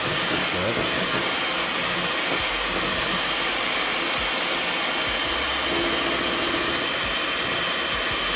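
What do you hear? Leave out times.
Electric mixer running steadily at medium speed while whipping a mousse filling, a steady motor noise with a thin high whine over it.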